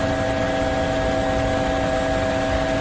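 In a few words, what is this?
helicopter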